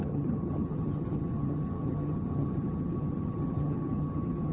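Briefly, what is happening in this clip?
Steady cabin noise of an Airbus A330 airliner descending on approach, heard inside the cabin by the wing.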